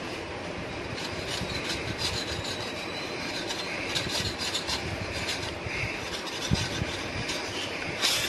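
A knife blade scraping along the blackened rod of a Canon imageRUNNER 2525 copier, cleaning the dirt off it as a cure for repeated paper jams. A run of light scraping strokes, with several louder strokes near the end.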